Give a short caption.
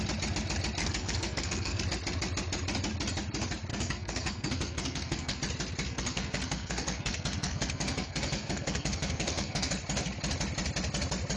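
1979 Harley-Davidson Shovelhead V-twin engine idling loudly with a steady pulsing beat.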